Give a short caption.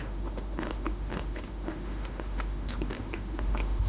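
A bite into a Magnum ice cream bar's chocolate coating with nut pieces.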